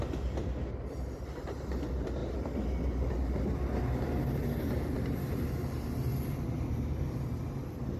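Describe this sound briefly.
Metra stainless-steel bilevel gallery commuter cars rolling slowly past on jointed yard track, a steady rumble of wheels on rail.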